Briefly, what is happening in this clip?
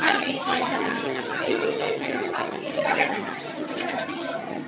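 Many voices talking over one another: the steady chatter of a classroom full of children.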